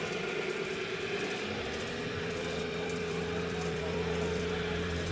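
Steady motor hum of a radio-controlled scale Volvo excavator working, a few held tones that grow fuller about two seconds in and drop away near the end.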